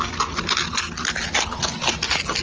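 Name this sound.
marmot chewing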